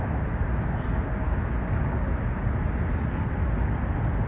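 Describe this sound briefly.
Steady low rumble of traffic on the elevated viaduct overhead, with a few faint bird chirps above it.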